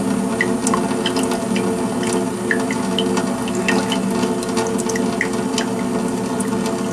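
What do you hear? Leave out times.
Tap water running steadily into a stainless-steel sink, with occasional small drips and splashes.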